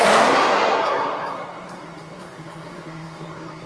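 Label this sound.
pistol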